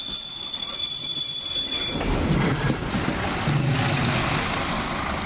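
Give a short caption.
A Vogtlandbahn RegioSprinter railcar's wheels squeal through a curve.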